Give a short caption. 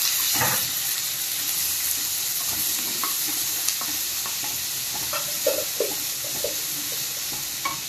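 Chopped small onions hitting hot oil with cumin seeds, setting off a sudden sizzle that slowly dies down.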